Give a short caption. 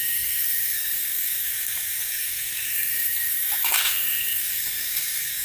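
Machete (golok) chopping into a bamboo stem.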